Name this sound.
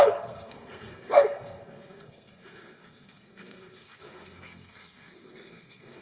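dog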